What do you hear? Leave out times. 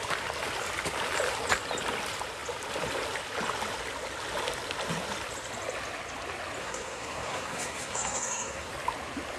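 Shallow river water running over a concrete ford: a steady rushing of flowing water.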